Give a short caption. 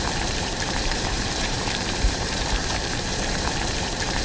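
A steady hiss with a few faint clicks.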